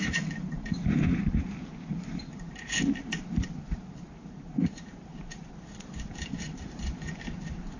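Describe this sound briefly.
Hands fitting wire connectors onto the terminals of a motorcycle alternator: scattered small clicks and taps of metal and plastic, with a few louder knocks.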